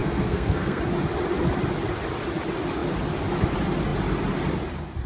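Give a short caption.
Wind buffeting the microphone.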